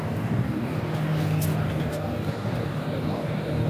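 Steady low mechanical hum with a held low tone, over outdoor background noise.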